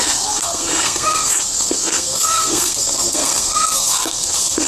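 Thick freezer frost being scraped and broken away, with sharp cracks and crunches about once a second over a steady high hiss.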